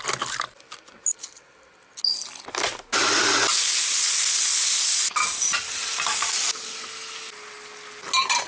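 Pan cooking: a loud sizzle as liquid is poured into a hot pan of charred tomatillos, peppers and onions, a short loud burst about three seconds in, then diced onions sizzling as they hit hot oil about five seconds in, and a few clicks of metal tongs against the pan near the end.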